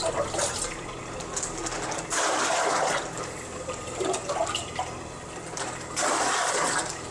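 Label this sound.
water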